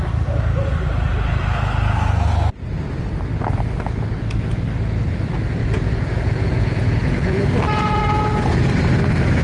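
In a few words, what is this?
vehicle horn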